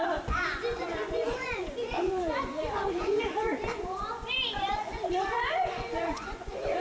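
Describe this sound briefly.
Young children's voices as they play together in a foam pit: overlapping high-pitched calls and chatter.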